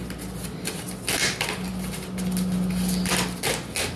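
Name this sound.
clicking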